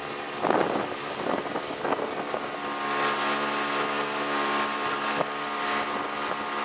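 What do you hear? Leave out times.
Outboard motor running steadily at speed.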